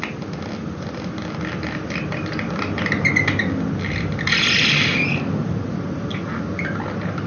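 Budgerigar chattering quietly in short chirps, with a louder harsh, scratchy burst about four and a half seconds in.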